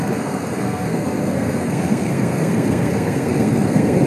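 Steady engine and wind noise from a race camera motorbike riding alongside a cyclist on a climb, a low even rumble with no distinct beats.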